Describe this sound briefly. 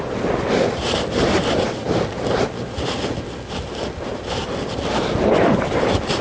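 Short breathy sniffs or snorts through the nose, a scattering of them.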